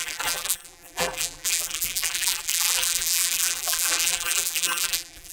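A cardboard 2019-20 Donruss Choice basketball card box being opened by hand and its contents handled: irregular crinkling and rustling of cardboard and wrapper, busiest a little past the middle.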